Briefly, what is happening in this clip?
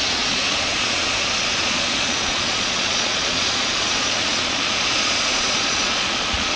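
Jet engines of a Boeing 777 freighter running steadily.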